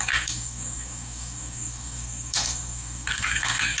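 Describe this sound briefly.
Computer keyboard keys being pressed in bursts.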